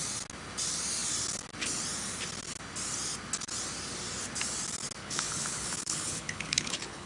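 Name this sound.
spray paint can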